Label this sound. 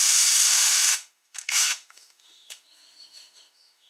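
power drill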